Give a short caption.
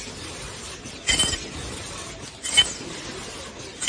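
KN95 mask machine running through its production cycle.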